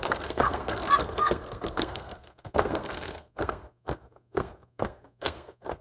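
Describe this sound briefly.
Step team stepping: sharp stomps, claps and body slaps struck together by the ensemble.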